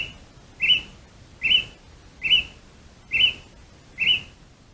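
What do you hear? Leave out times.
Juvenile Harris's hawk screaming.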